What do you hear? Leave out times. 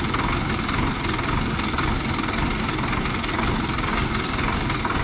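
Farm tractor diesel engine idling steadily.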